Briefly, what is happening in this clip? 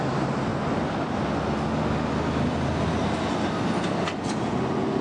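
Heavy road traffic passing close by: a steady wash of tyre and engine noise.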